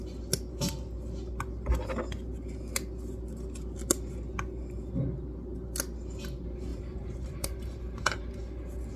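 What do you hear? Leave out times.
Crunchy dog biscuits (apple-and-yogurt health bars) being snapped and crumbled by hand, with irregular sharp crackles and small pieces clicking into the bowls.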